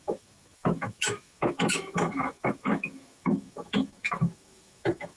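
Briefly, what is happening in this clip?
Concert harp being handled between songs.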